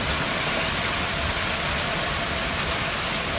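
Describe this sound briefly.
Heavy hail and rain pelting down, a dense, steady hiss with scattered sharper ticks of individual hailstones striking.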